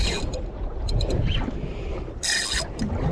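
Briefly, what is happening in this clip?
Wind and water noise on a small fishing boat.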